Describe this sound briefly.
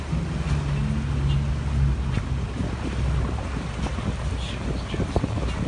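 A boat's engine running with a steady low hum, under wind buffeting the microphone and water rushing past the hull.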